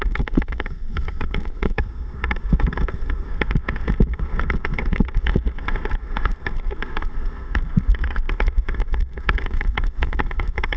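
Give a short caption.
Mountain bike riding over a rough, stony dirt trail: a dense, irregular rattle of knocks from the bike and its handlebar-mounted camera shaking over the bumps, over a heavy low rumble of wind buffeting the microphone.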